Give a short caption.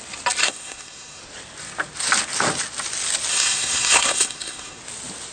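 Thin wooden branches being gathered up and carried in a bundle, rustling and clacking against each other, with footsteps on dry ground.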